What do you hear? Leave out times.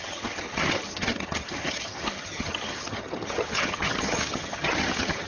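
Crunching and rustling with many scattered crackles: feet shifting on gravel rail ballast and clothing and a backpack rustling close to the microphone.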